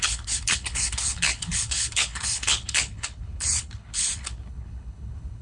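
Travel-size Smashbox Primer Water pump bottle spraying the face: over a dozen quick spritzes in a row, stopping about four seconds in.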